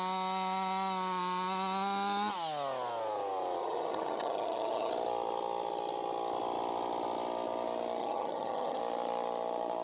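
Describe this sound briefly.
Ported Stihl 026 two-stroke chainsaw running at full throttle.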